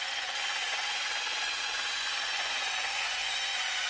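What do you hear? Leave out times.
Corded electric drill spinning a brush attachment against a car's wheel hub face, scrubbing the mounting surface clean: a steady whine with a rubbing scrape.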